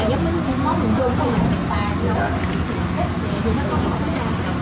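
Indistinct conversation around a dinner table, with one short knock a little under one and a half seconds in.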